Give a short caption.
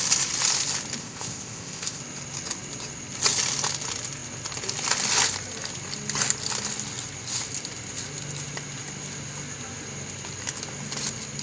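Thin clear plastic bag crinkling in irregular bursts, with quieter gaps, as a cat lying inside it shifts its body.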